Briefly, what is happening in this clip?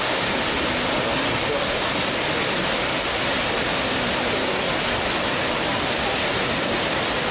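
The Triberg Waterfalls, water falling over rock, making a loud, steady rush.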